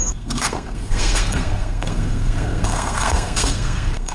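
Cardboard box being opened by hand: the tuck flap is pried out and the lid flaps folded back, making a series of short creaks, scrapes and rustles.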